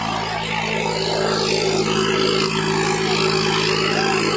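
Swaraj 855 FE tractor's three-cylinder diesel engine running steadily while pulling trolleys, getting a little louder about two seconds in as it comes closer.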